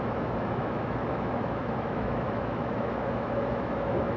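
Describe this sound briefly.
Steady running noise heard inside the passenger cabin of a 700 series Tokaido Shinkansen travelling at speed: an even rumble and rush of air and rails.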